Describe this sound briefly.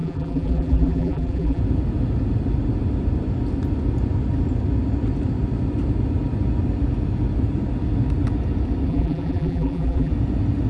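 Steady cabin drone of an Airbus A321 airliner in flight, the engines and rushing air heard from inside the passenger cabin, low and even throughout.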